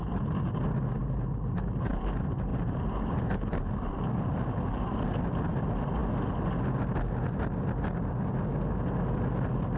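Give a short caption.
Longboard wheels rolling over city pavement: a loud, steady rumble, with a few light ticks later on.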